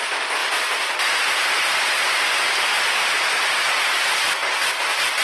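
A loud, steady hiss of noise like static, flickering briefly near the start and again near the end.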